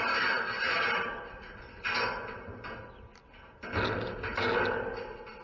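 Metal clattering and scraping from fence wire being twisted with pliers against a welded-wire steel fence panel, in several sharp bursts that each ring off; the loudest comes a little before the end.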